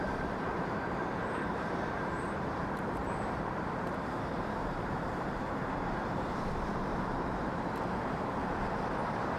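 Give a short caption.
R68 subway train running on an elevated steel line, mixed with steady city traffic noise.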